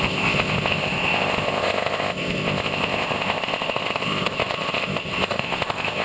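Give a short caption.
Quarter midget race car's small single-cylinder engine running hard at racing speed, heard up close from on board, its pitch rising and falling slightly.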